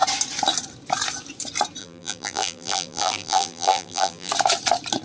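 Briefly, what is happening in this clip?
Raw fish pieces being turned and rubbed with turmeric and salt by hand in a steel bowl.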